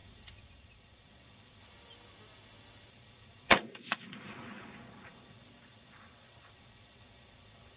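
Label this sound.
rifle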